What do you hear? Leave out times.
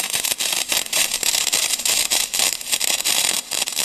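Wire-feed welding arc from a Vulcan OmniPro 220 running .035 wire, crackling as beads are laid on steel square tube. Three welds.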